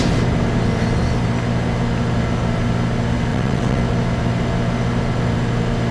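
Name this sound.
electrical hum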